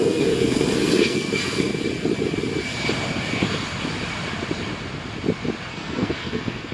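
Jet engines of a Citilink Airbus A320 rolling along the runway: a loud low rumble that drops away about two and a half seconds in, with a high fan whine that sinks slightly in pitch and fades as the aircraft moves off.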